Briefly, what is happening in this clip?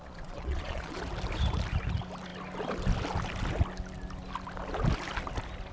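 Kayak paddling: the double-bladed paddle dipping and splashing into the river in uneven strokes, water dripping off the blades. A faint steady hum runs underneath.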